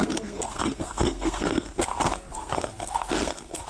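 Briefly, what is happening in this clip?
Close-miked chewing of Chinese loess clay mixed with paste: a dense, irregular run of sharp crunches and clicks as the clay is bitten and ground between the teeth.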